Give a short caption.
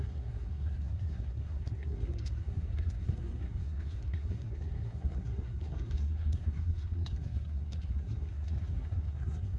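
Four-week-old golden retriever puppies eating dry kibble from a stainless steel bowl: many small scattered crunches and clicks of chewing and kibble against metal, over a steady low rumble.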